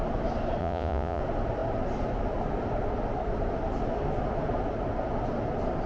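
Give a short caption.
Guangzhou Metro Line 18 train running, a steady low rumble and rush of noise that holds even throughout.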